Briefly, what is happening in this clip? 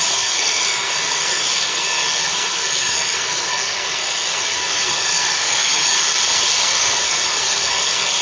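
Helicopter turbine engine running steadily on the ground.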